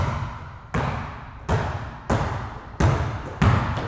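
Basketball dribbled hard on an indoor gym court: about six bounces at an uneven pace, each with a short echo.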